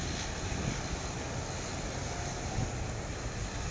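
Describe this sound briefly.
Wind buffeting the microphone in a steady low rumble, over a distant, even engine noise from a De Havilland Canada Dash 8-400 turboprop turning on the runway and from street traffic.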